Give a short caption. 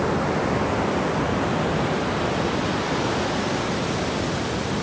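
Ocean surf breaking and washing up a sandy beach: a steady rushing noise that swells gently and eases.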